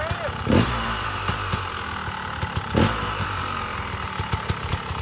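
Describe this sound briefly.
A dirt bike engine revving up and down again and again as the rider works the bike over a log on a steep slope.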